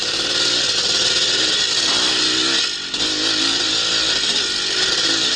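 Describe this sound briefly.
Twinshock motocross bike's engine, close by, revving up and dropping back over and over as it is ridden hard round a dirt scramble track, its pitch rising and falling with the throttle and gear changes.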